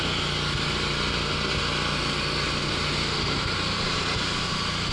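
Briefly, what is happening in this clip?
Troy-Bilt XP gas pressure washer engine running steadily under load.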